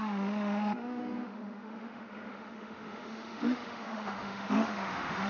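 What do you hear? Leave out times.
Three rally cars racing on a snow-covered stage one after another. Each engine revs hard and drops back again and again through gear changes and lifts as it passes. There are a few sharp pops, and the sound changes abruptly from one car to the next.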